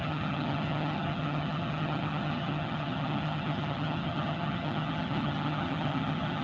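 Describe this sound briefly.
Massey Ferguson 385 tractor's diesel engine running steadily under load, driving a wheat-straw reaper that cuts stubble and blows the chopped straw into a trailer: a continuous engine drone mixed with the machine's whirring rush.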